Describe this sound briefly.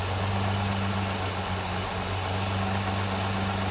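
Lamborghini LM002's V12 engine idling steadily with an even hum. Its carburettor screw has just been set spot on, and it is idling smoothly.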